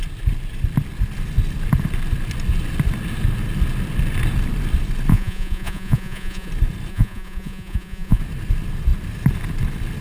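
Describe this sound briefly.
Trek Fuel EX full-suspension mountain bike rolling fast down a dirt fire road: a constant low rumble of wind buffeting and tyres on the packed dirt, with the bike rattling in many small clicks and knocks.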